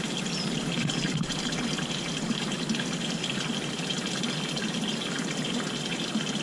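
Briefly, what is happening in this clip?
Steady splashing of a thin stream of water falling from a pipe into a small fish pond. A few brief sharp clicks sound over it.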